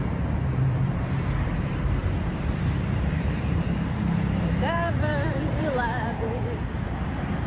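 Street traffic: a steady wash of road noise, with a vehicle engine humming low through the first half. A short stretch of a voice comes a little past halfway.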